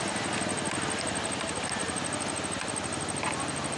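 Outdoor night background: a high, rapidly pulsing insect trill runs steadily over a low hiss, with a handful of sharp clicks scattered through it.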